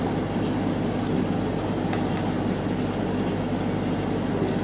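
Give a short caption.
Aquarium water bubbling and trickling steadily at the surface, with a low hum underneath and a few faint pops.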